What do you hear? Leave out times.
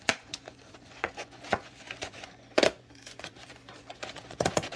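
Plastic wrapping on a cardboard trading-card booster box crinkling and tearing as it is pulled off by hand, with irregular crackles and clicks and some handling of the box.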